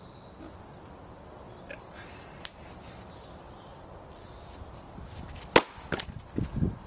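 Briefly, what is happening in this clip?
Axe striking a large round of wood on a chopping block.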